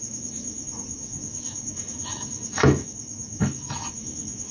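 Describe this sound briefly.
Steady high trill of crickets throughout.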